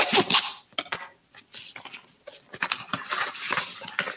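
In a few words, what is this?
paper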